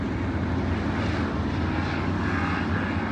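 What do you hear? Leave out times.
A pack of Midwest Modified dirt-track race cars running their V8 engines at racing speed.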